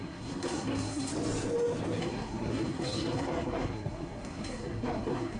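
JR West 221 series electric train running, heard from inside the front car, its wheels clacking over rail joints at uneven intervals. Two short, higher squeals sound about two and three seconds in.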